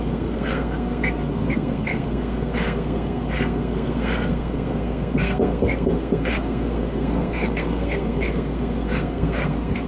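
Felt-tip marker drawing on paper: faint, short scratching strokes, with a few louder taps about halfway through.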